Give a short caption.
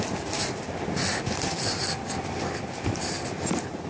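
Soft rustling and rubbing of cloth as a hand handles a baby's clothing.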